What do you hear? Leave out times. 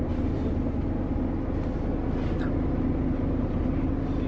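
City bus running, heard from inside the passenger cabin: a steady drone of engine and road noise, with a few light clicks and knocks.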